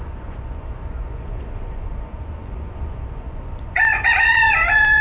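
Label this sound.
bird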